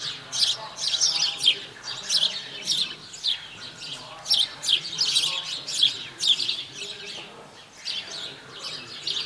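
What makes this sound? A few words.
bird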